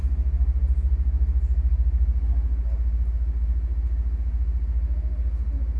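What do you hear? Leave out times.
Cabin rumble of a Mercedes-Benz eCitaro battery-electric city bus on the move, a steady low drone from tyres and road.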